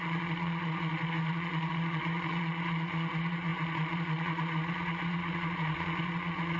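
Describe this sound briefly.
Quadcopter's electric motors and propellers buzzing steadily at a near-constant pitch, heard from the GoPro mounted on the aircraft.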